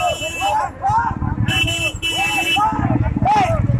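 A crowd of voices chanting a slogan in a repeated rhythm over the running engines of a slow vehicle procession, with a horn sounding for about a second near the middle.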